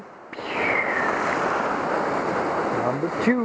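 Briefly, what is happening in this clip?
Ocean surf breaking and washing over shoreline rocks, a steady rushing.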